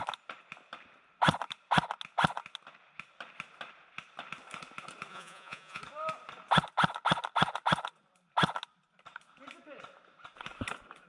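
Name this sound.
airsoft gun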